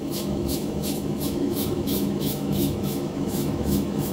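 Gillette New Short Comb safety razor with a Gillette Nacet blade scraping through lathered stubble on the neck in short, quick strokes, about three a second.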